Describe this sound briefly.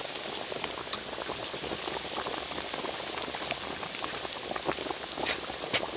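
Flour-coated chicken drumsticks deep-frying in hot oil in a wok: a steady sizzle thick with small crackles and pops.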